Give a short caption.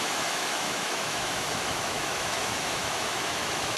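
Ocean surf breaking and washing up a sandy beach: a steady rushing of whitewater.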